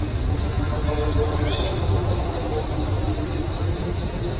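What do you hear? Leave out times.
Steady high-pitched drone of forest insects.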